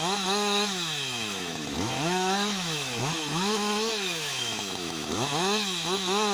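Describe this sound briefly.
Husqvarna 562XP two-stroke chainsaw bucking a fallen log.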